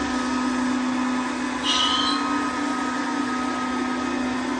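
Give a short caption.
Kärcher WV1 cordless window vacuum running with a steady motor hum and whine as it sucks water off a wet glass bath screen.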